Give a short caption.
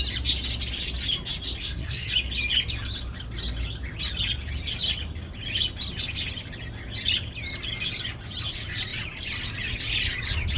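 A chorus of small birds chirping and twittering, many calls overlapping, over a steady low hum; it starts and stops abruptly.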